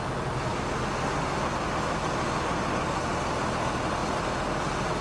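Steady rushing air noise over a low hum from the parked RV's air conditioning running.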